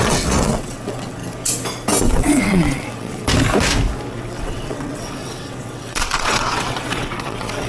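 Wooden gooseberry cutter worked rapidly back and forth, a fast rhythmic rattle of about five strokes a second that stops about half a second in. Then a few sharp knocks and clicks as the hard candy pieces are handled on the machine, over a steady low hum.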